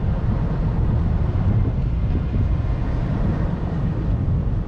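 Wind buffeting the microphone: a steady low rumble over open water.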